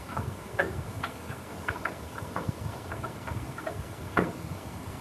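Chain pulley block's chain clinking: faint, irregular light clicks, a few a second, with one sharper click about four seconds in.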